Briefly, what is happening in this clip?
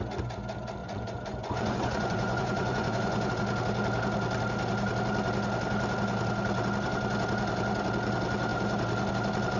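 Electric domestic sewing machine running continuously, stitching along a length of folded binding tape.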